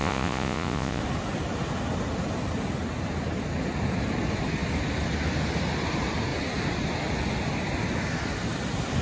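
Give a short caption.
Rough sea surf breaking and washing up a shingle beach.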